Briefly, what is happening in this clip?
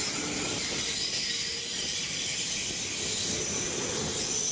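A train running past on the track.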